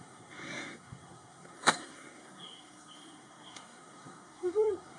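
A golf club striking a ball on a chip shot from grass, one sharp click about two seconds in. Near the end come two short rising-and-falling calls.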